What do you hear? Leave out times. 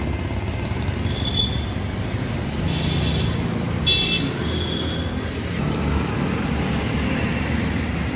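Steady road traffic running past.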